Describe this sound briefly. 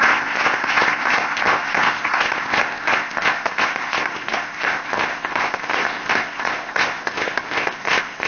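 Theatre audience applauding steadily, a dense even clapping of many hands.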